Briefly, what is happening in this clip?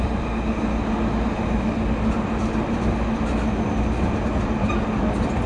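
Running noise inside an E231 series electric commuter train car: a steady rumble of wheels on rail under a faint steady hum.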